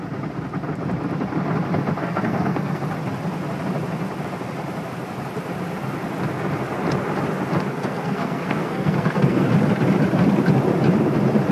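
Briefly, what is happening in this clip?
Water jets and brushes of an automatic car wash spraying and scrubbing over a car, heard from inside the cabin.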